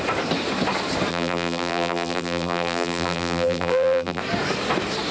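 Heritage railway carriage running along the track, heard from on board: a steady rumble with wheels clattering over the rail joints and a few brief squeals, the longest about three and a half seconds in.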